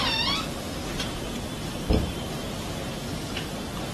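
A faint, brief high-pitched animal call just after the start, followed by a soft low thump about two seconds in.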